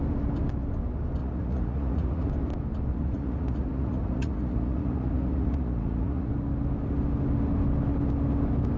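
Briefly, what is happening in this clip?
Cabin sound of a 1975 Cadillac Sedan DeVille under way.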